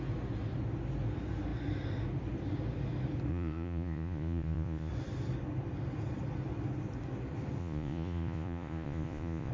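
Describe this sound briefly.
Steady low background rumble with a faint even hum, unchanging throughout, with a few faint short higher sounds scattered through it.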